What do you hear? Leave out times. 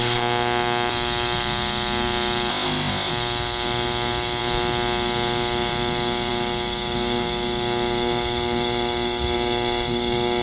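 TIG welding arc on an argon-purged stainless steel tube.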